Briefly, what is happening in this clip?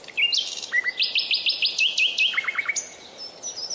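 Songbirds singing.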